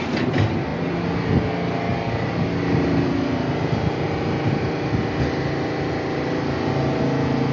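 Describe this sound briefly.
Subway train standing with a steady electrical hum.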